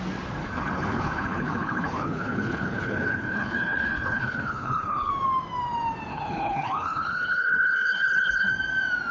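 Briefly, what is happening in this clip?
Ambulance siren on a slow wail: each cycle jumps quickly up in pitch.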